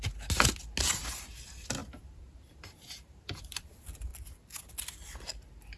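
Old paper Christmas seals being handled: a brief soft rustle of paper about a second in, with a few faint clicks and taps of fingers and paper on the table.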